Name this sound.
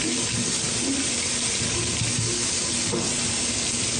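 water tap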